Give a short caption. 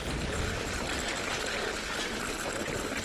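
GT Aggressor Pro hardtail mountain bike rolling along a dirt singletrack: tyres rumbling over dirt and dry leaves.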